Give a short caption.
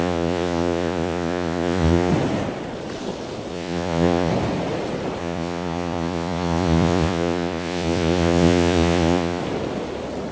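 Ocean surf.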